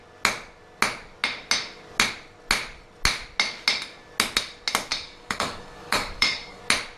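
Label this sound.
hammer on anvil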